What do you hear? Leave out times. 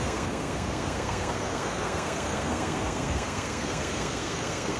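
Rushing water of a rain-swollen rocky hill stream cascading over boulders, a steady loud rush.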